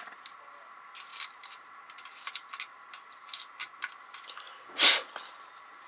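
Styrofoam packing peanuts rustling and crunching as they are moved around in a cardboard box, with scattered light clicks. About four and a half seconds in comes one loud, short rush of noise.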